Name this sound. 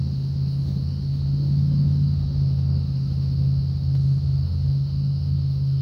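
motor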